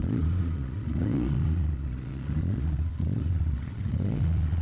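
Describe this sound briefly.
Royal Enfield Interceptor 650 parallel-twin engine revved again and again in short throttle blips, the pitch rising and falling with each one.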